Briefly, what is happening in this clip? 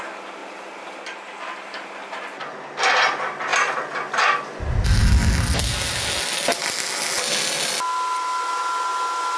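Steel parts clink and clank as a bearing and washers are fitted onto a shaft on a steel welding table.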